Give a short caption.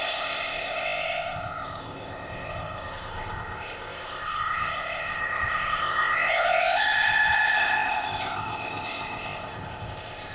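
Small electric RC jet's motor and pusher propeller whining as it flies, the pitch swinging up and down with throttle and passes.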